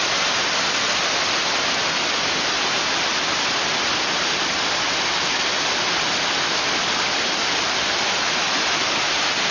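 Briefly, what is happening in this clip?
Waterfall with rushing water: a loud, steady, even noise that does not change.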